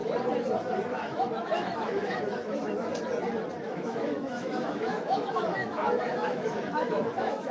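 Many voices praying aloud at the same time, overlapping and out of step with each other, so that no single voice stands out: congregational prayer.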